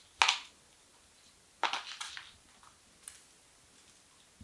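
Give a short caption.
Kittens scrabbling and playing.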